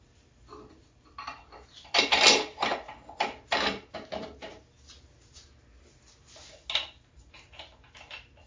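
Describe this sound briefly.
Steel parts clinking and clanking as a lower control arm is fitted into an axle bracket. The sound comes in three bursts of rapid metallic clatter, with single knocks and quiet pauses between them.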